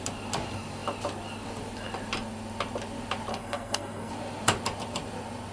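Rotary selector knobs on an Indesit IWC71252 washing machine being turned by hand, their detents clicking irregularly, with one louder click a little past the middle. A faint steady low hum runs underneath.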